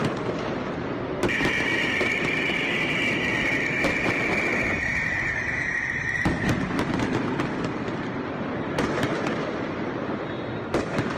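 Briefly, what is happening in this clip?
Many fireworks going off at once over a city: a continuous rumble of overlapping bangs and crackling.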